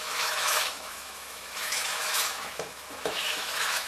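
Metal potato masher pressing down into soft, cooked-through pumpkin pieces in a pan: three noisy mashing strokes about a second and a half apart, with a couple of light knocks of the masher against the pan about three seconds in.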